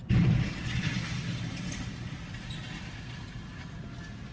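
Freight train striking a semi-truck trailer on a level crossing: one sudden, very loud crash about a third of a second in, then a heavy rumble of the passing train and wreckage that slowly eases off.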